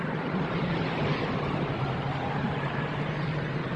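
Blizzard wind blowing in a steady rushing noise.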